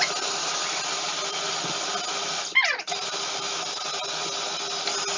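Food processor motor running, chopping pitted dates and walnuts into a crust mixture, with a steady high whine. It stops briefly about halfway through and starts again.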